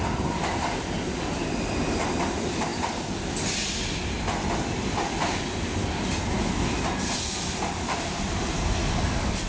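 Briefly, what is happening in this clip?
An R68 subway train pulling into the station and running alongside the platform: a loud, steady rumble with wheels clattering over rail joints and a few short high hisses or squeals.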